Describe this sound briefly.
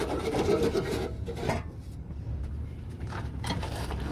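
Scraping and rasping of tools on an SUV's exhaust as it is worked loose from underneath, in irregular strokes.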